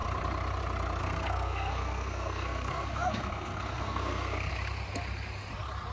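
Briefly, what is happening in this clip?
Engine of an open vehicle running steadily with riders aboard, a low rumble.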